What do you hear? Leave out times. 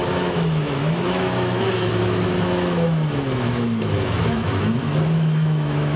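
A race car's engine heard from inside its cabin during a racing lap.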